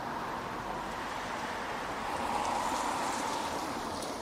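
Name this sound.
rain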